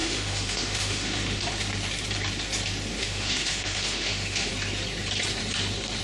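Steady crackling hiss, full of small irregular ticks, over a constant low hum.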